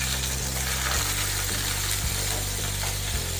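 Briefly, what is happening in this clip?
Asian sea bass fillets sizzling steadily skin-side down in hot olive oil in a nonstick frying pan.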